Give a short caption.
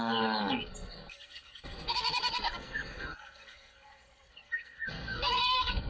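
Farm animals calling in short clips one after another: cattle mooing, other higher-pitched livestock calls, and chickens clucking.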